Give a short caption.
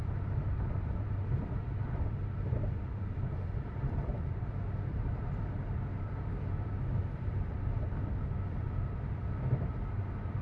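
Steady low road and engine rumble of a car cruising at highway speed.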